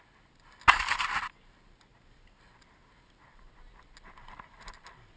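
A sudden loud rush of rustling noise just over half a second in, lasting about half a second, over faint outdoor background.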